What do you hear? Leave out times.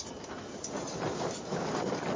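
Irregular metallic clinks and knocks from hands pulling the loosened head bolts and lifting the cylinder head off a small Briggs & Stratton engine.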